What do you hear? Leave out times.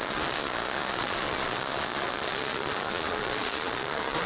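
Wind rushing over the onboard camera of a radio-controlled P-38 model plane in flight, with the thin whine of its electric motors underneath.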